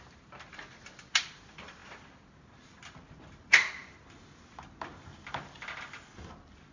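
A plastic squeegee scraping and tapping on film laid over a glass door panel: scattered short scrapes and taps, with a sharp knock about a second in and a louder one about three and a half seconds in.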